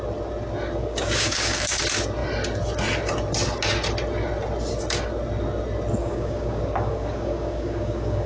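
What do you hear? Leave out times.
Irregular light clicks and taps of hardened chocolate-covered pretzels being peeled off a silicone baking mat on a metal sheet pan and set down on parchment paper, with brief clusters of handling noise scattered through, over a faint steady hum.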